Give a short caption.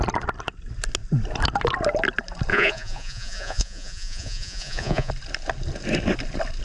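Water gurgling and sloshing as heard by a camera held underwater, with a heavy low rumble and many small irregular clicks and knocks.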